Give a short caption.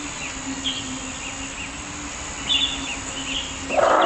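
Hens calling.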